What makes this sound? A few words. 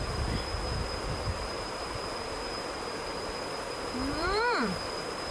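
human hum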